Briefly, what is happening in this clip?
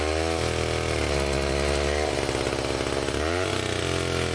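Vintage McCulloch bow saw's two-stroke engine running at speed.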